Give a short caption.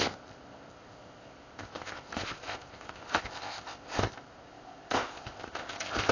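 Plastic shrink-wrap on a Magic: The Gathering collector booster box being crinkled and torn off. It comes as irregular sharp crackles and rustles in clusters, with short pauses between them.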